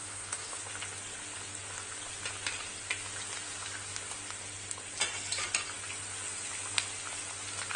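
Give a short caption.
Noodle-poha cutlets deep-frying in hot oil in a kadhai: a steady, faint sizzle. A metal slotted spoon clicks and scrapes against the pan a few times.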